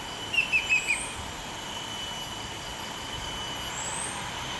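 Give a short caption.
Banded Bay Cuckoo calling.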